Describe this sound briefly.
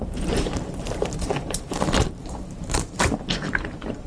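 Close-miked biting and chewing of a slab of raw beef.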